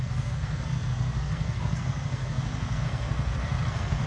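Diesel engine of a multi-axle dump truck idling steadily with a low, even rumble.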